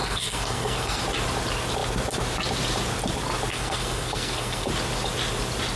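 Close-miked chewing and small wet mouth sounds of someone eating, with scattered faint clicks and one sharper click right at the start.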